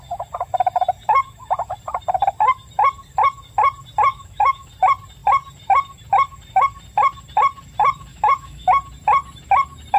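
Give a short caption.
White-breasted waterhen call.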